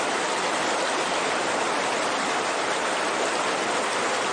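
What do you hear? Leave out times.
Small river flowing over a shallow, stony bed: a steady rush of running water with no breaks.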